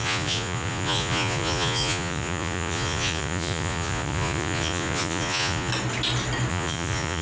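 Spoons clinking against ceramic soup bowls as several people eat noodle soup: scattered light clinks, with one louder clink about five and a half seconds in, over a steady low hum.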